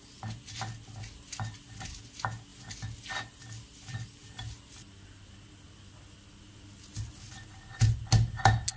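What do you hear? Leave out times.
Stone roller being rolled back and forth on a stone ammi grinding slab, crushing grated coconut with roasted urad dal and dried red chillies into a coarse thogaiyal: rough stone-on-stone grinding in repeated strokes.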